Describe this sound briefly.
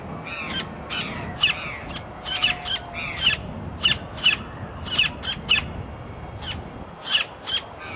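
Campo flickers calling.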